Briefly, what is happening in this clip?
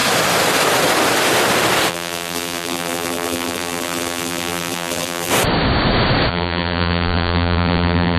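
Gulf of Mexico surf washing up onto a sandy beach, a steady rushing noise, with wind on the microphone.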